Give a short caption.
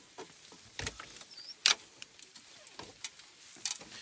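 Light clicks and taps.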